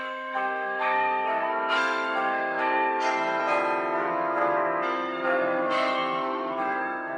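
Bells ringing in a peal: a new bell struck about every half second, each one ringing on under the next.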